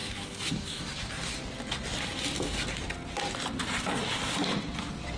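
Packing material being pulled off a new cast iron grill pan and its handle: irregular crackling, rustling and tearing.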